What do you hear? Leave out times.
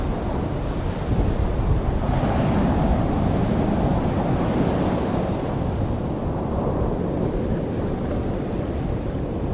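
Pacific Ocean surf washing and churning right around a camera held at the waterline, with wind buffeting the microphone.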